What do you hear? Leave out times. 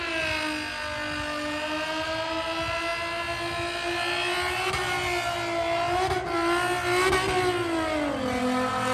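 Car engine held at high revs as the car spins donuts with its tires smoking.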